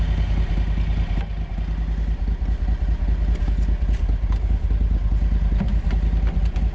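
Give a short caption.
Air-cooled Loncin 30 hp engine of a Krosh all-terrain vehicle idling steadily with an even pulse, warming up after a cold start in frost.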